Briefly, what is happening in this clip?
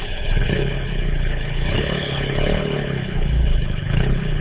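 Motorcycle engine running as the bike rolls slowly, its low note rising and falling slightly with the throttle.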